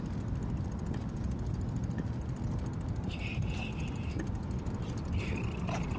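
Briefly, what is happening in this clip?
Bicycle rolling along a concrete sidewalk: a steady rumble of tyres with rattling and clicking from the bike.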